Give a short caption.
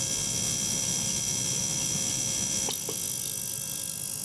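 Ultrasonic cleaning bath running with its water circulated through hoses by a small motor-driven pump: a steady mechanical hum and hiss with thin high whining tones.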